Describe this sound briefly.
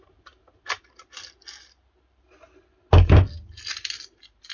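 A power drill-driver backing screws out of a drill's gear housing.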